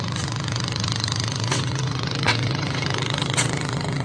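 Pick strikes into hardened volcanic ash: one sharp, loud strike about halfway through and a few fainter ones, over a steady low hum.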